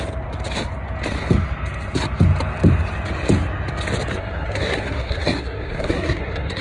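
Footsteps crunching on icy pavement at a walking pace over a steady low engine rumble, with a few louder thumps and scrapes about one to three seconds in.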